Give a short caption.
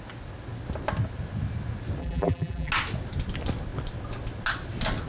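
The snap-on plastic battery cover of a Samsung Galaxy S4 being prised off the back by hand. It gives a string of short, sharp, irregular plastic clicks as its clips let go.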